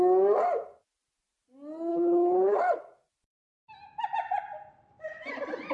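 Calls of a large African carnivore: two long whooping calls that rise in pitch and end on a sharp upward sweep, then a run of overlapping chattering calls near the end.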